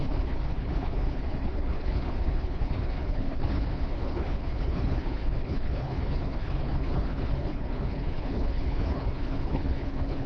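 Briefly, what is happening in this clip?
Riding inside an Echizen Railway electric train running between stations: continuous rumble of wheels on rail with a faint steady hum.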